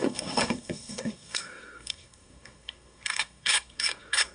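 Plastic clicks and taps from a Plarail Thomas toy engine being handled and turned over in the hands, a few scattered at first and then several sharper clicks close together near the end.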